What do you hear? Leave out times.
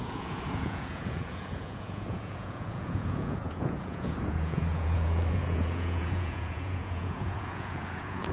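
Roadside traffic noise.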